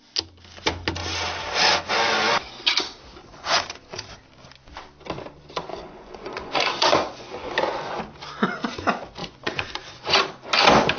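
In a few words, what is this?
cordless drill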